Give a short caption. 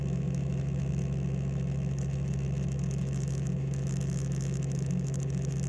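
Steady engine drone inside a small aircraft's cabin in flight, an even low hum that holds without change.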